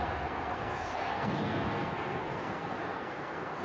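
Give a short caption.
Hockey game in play.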